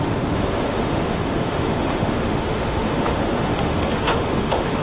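Small metallic clicks of a lock pick and tension tool working the pin stack of a TESA T60 euro-profile pin-tumbler cylinder. There is a single click just after the start, a few faint ones later, then three sharper clicks close together in the last second, over a steady hiss.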